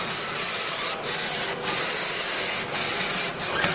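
Two sumo robots shoving against each other: their small drive motors whir steadily and their wheels scrub on the ring surface.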